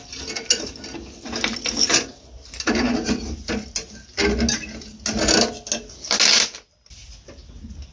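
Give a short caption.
Metal parts of a rusty antique seed planter being handled.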